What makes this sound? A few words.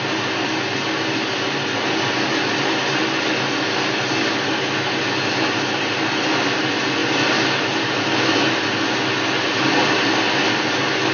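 lathe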